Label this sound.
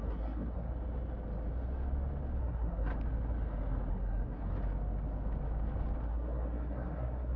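bus engine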